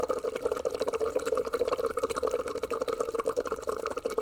Sound effects > Natural elements and explosions
Thin and tinny water bubbles. Looped.